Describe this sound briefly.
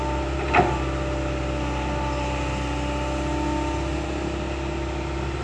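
Kobelco excavator's diesel engine running steadily while the machine works, with a higher whine that comes and goes and three sharp knocks.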